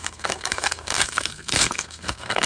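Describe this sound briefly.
A small Mini Brands blind bag being torn open and crinkled by hand.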